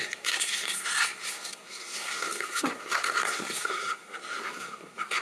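A cardboard advent calendar door being opened and rummaged in by hand: scattered scrapes, crinkles and light taps of handled cardboard.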